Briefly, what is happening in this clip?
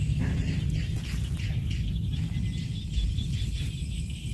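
Many faint, short, high-pitched animal chirps over a steady low rumble.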